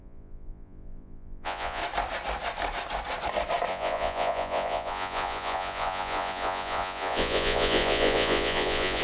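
Onion being grated on a plastic hand grater, a fast, scratchy back-and-forth rasping of flesh over the teeth that starts suddenly about one and a half seconds in. About seven seconds in, the grating turns to an apple and the sound gets lower.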